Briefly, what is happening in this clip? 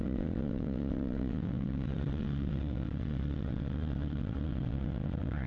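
2017 Husqvarna FC350's four-stroke single-cylinder motocross engine under way, its pitch rising and falling again and again as the throttle is opened and closed.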